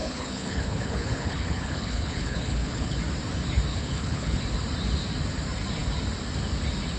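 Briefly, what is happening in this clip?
Evening outdoor ambience: a steady low rumble of distant traffic with faint insect calls over it.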